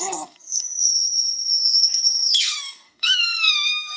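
Rubber squeaky toy squeaking in two long notes: the first very high and about two seconds long, dropping away at its end, the second lower and steady. Right at the start there is a brief wavering puppy howl.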